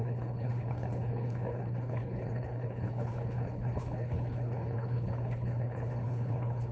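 Aquarium equipment running: a steady low motor hum with continuous bubbling, trickling water, and a few faint ticks.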